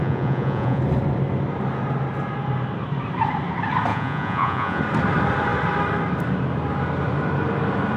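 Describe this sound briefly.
A car's engine and road noise, heard from inside the cabin while the car is driven in a chase.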